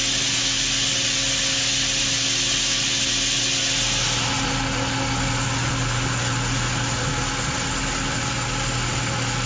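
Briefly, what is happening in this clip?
Tractor engine running steadily while shelled corn is augered into a grain bin.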